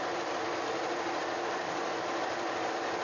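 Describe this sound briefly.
CC 206 (GE C20EMP) diesel-electric locomotive's diesel engine idling steadily while parked, a constant low drone with a steady hum.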